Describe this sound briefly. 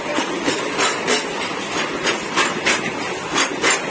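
A goods train of loaded open freight wagons rolling past close by: a steady rumble of steel wheels on rail, broken by frequent irregular clacks as the wheels pass over rail joints.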